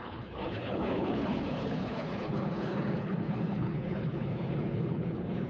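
MiG-21 jet fighter's turbojet engine roaring loudly as it flies past. The sound swells about half a second in, its pitch sliding down over the next second or so, then holds as a steady loud roar.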